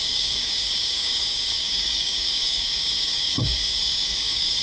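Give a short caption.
A steady chorus of high-pitched insects, several held tones together, runs throughout.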